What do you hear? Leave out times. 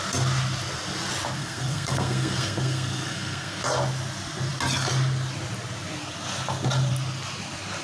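Chopped vegetables sizzling in a metal kadhai as a steel spatula stir-fries them, scraping and clicking against the pan at irregular intervals over a steady hiss.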